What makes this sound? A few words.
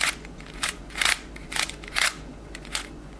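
twisty puzzle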